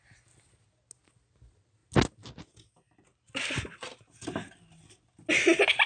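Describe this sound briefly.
Kittens play-fighting: a string of short noisy bursts and scuffles.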